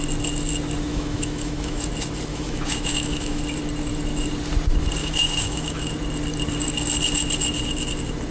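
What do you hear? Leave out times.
A small glass jar handled close to the microphone, with something inside it rattling softly in stretches. A faint steady low hum runs underneath.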